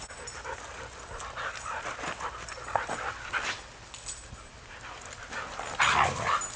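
Huskies playing together: quiet dog sounds and scuffling, with a louder dog vocalization about six seconds in.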